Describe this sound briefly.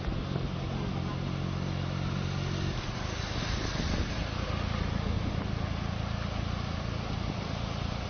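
A vehicle engine running steadily with a low, even hum.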